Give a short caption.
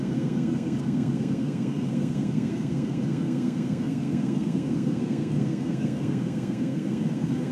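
Jet airliner cabin noise during the climb after take-off: the steady low rush of the engines and airflow heard from inside the cabin, with a faint high whine running through it.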